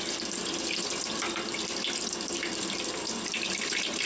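Flood coolant from a Tormach PCNC1100 mill's coolant system flowing steadily out of Loc-Line nozzles in thin, weak streams and splashing below, over a steady low hum.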